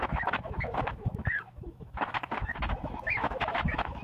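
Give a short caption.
Bubble wrap popping and crackling in quick, irregular snaps, mixed with bare feet slapping the wooden floor, as toddlers run across and around the sheet.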